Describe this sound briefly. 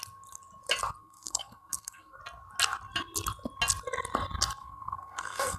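Eating by hand close to the microphone: fingers mixing rice and curry on a steel plate, and chewing with frequent irregular wet clicks and smacks of the mouth.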